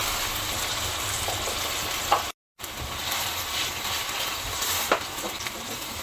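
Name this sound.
frying food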